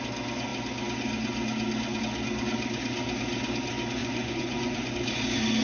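Band saw running with a steady hum as its blade cuts into a wooden block; the cutting gets a little louder near the end.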